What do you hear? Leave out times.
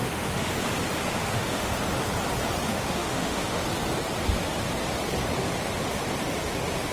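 Steady rushing of a burn-scar flash flood, a fast muddy flow of water and debris.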